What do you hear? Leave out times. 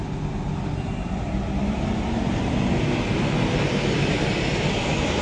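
Heavy Isuzu container truck's diesel engine running at idle.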